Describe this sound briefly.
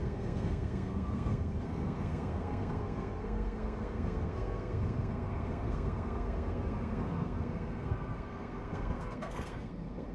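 Nagasaki Electric Tramway streetcar running along its street track, heard from inside the car: a steady low rumble of wheels on rail.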